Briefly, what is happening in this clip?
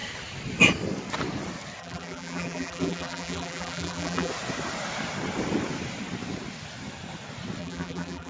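Wind buffeting the microphone over a steady outdoor rush.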